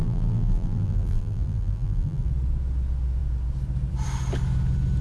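Mercedes-AMG C63 S's 4.0-litre twin-turbo V8, fitted with downpipes and a tune, heard from inside the cabin while driving: a steady deep drone, stupid loud even with the exhaust valves closed.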